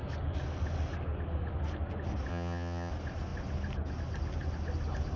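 Big trucks' engines idling with a steady low rumble, with a faint, fast, regular ticking over it.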